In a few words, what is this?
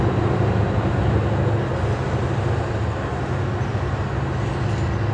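freight train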